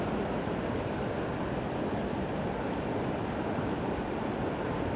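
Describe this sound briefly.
Steady rushing of a rocky mountain stream pouring over a small cascade.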